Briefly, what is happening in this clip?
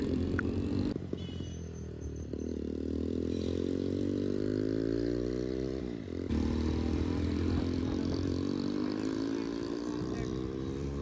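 Motorcycle engine heard from the pillion seat, accelerating.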